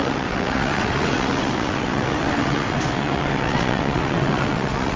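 Steady city-street traffic noise: cars and other vehicles driving past at low speed.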